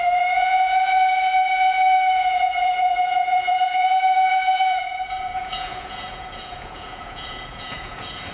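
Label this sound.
steam locomotive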